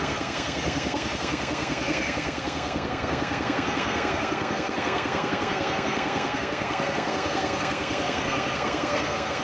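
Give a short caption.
Engine-driven sawmill with a large circular saw blade ripping a soft kapok (randu) log lengthwise, the engine running steadily under load.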